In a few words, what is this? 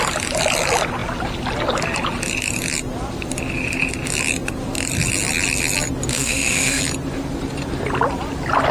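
fishing reel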